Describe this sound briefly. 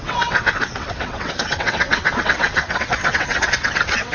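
A flock of domestic ducks quacking.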